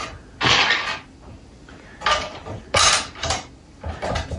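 Handling noises as the handle of an Earthway garden seeder is fitted onto its frame: several short scrapes and rattles, with a sharp click about three seconds in, the loudest.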